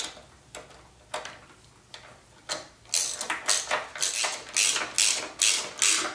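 Socket ratchet wrench tightening a bolt: a few scattered clicks, then about two and a half seconds in, quick, even ratcheting strokes about five a second.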